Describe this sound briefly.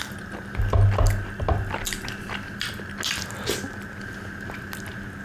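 Close-miked sounds of a person eating butter chicken: chewing and biting with scattered sharp mouth clicks and smacks.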